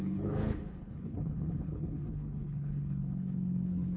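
Supercharged 6.2-litre V8 of a Chevrolet Camaro ZL1 1LE, heard from inside the cabin with the windows cracked, running at low cruising speed. Its steady drone dips about a second in, then rises slowly as the car gathers speed.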